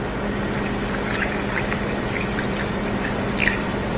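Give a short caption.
Water pouring faintly in a thin stream from a large plastic bottle's spout into a glass.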